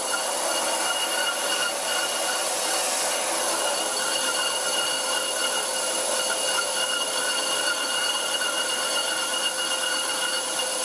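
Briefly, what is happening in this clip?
Century-old bench lathe, its motor run through a frequency drive, turning a cast iron brake disc while a carbide insert skims its face.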